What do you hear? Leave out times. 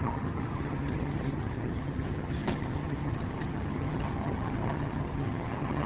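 Steady street traffic rumble around a charcoal barbecue grill.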